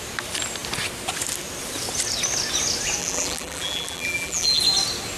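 Outdoor summer ambience of birds chirping a few short notes and insects, with a handful of sharp clicks.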